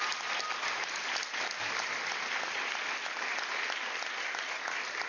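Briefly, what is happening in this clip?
A theatre audience applauding loudly and steadily.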